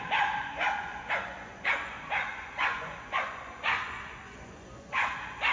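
A dog barking in a steady run, about two barks a second, then two more barks after a pause of about a second near the end.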